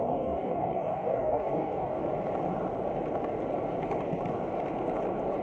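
Steady running noise of a model train heard from a camera riding on it: wheels rolling on the rails and the locomotive's motor and gearing.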